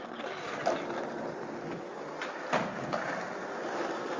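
Skateboard wheels rolling over pavement in a steady rumble, with a few sharp clacks of the board, the loudest a little before three seconds in.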